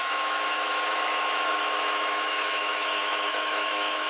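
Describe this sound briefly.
Table saw running with a steady high whine as its blade rips thin strips of wood along the fence.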